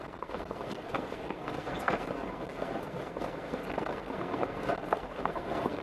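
Off-road vehicle rolling along a gravel dirt road: a steady crunch of tyres on gravel with scattered small knocks and rattles.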